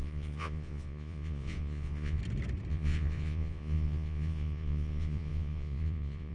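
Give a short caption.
Steady low rumble of wind and road noise from a moving motorbike, with scattered light rattles and clicks.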